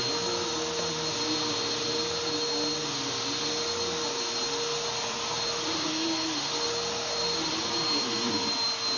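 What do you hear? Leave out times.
A bagless upright vacuum cleaner running steadily as it is pushed back and forth over carpet and a rug, with a whining motor tone and a pitch that wavers with the strokes.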